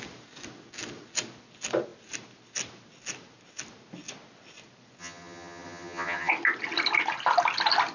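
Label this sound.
safety razor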